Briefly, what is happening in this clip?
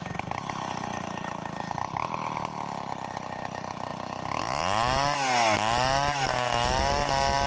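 Stihl 070 two-stroke chainsaw ripping a log lengthwise into boards at full throttle.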